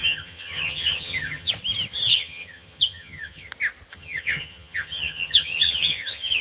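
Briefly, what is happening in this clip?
A chorus of many birds chirping and singing together: a dense stream of short, high, downward-sliding chirps and whistles.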